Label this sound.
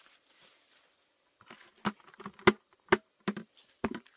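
corn plant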